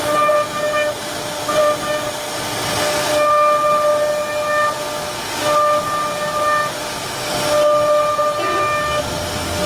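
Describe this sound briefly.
CNC router spindle whining at a steady pitch while its bit carves a relief pattern into a wooden board, the whine briefly dropping out again and again, with the rasp of cutting swelling and easing in short surges.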